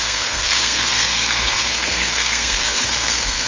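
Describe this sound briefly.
Hot oil in a nonstick wok sizzling faintly around whole spices.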